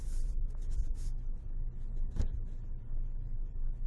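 Two folding AR-15 front backup sights, a Magpul MBUS Pro and a Spikes Tactical micro sight, handled and flipped up in the hands: a brief rubbing sound, a few small clicks, and one sharper click about two and a half seconds in as a sight post snaps up, over a steady low hum.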